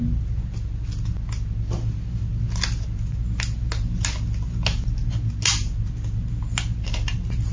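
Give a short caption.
Tweezers clicking and tapping as small stickers are picked off a plastic sticker sheet and pressed onto a journal page: a string of sharp, irregular clicks.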